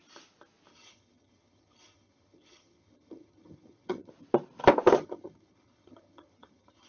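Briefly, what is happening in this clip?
Short repeated hisses of a WD-40 aerosol sprayed onto a pressurised AM6 two-stroke engine casing, to find air leaks in a crankcase leak test.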